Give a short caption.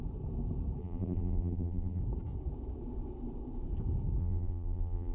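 Wind buffeting the camera's microphone: a steady, rough low rumble.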